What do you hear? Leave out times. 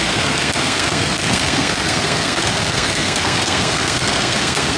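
Steady rain falling, with scattered sharper ticks of single drops landing close by.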